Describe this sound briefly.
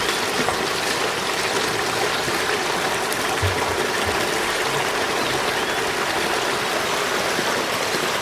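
Forest stream running over small cascades: a steady rush of flowing water.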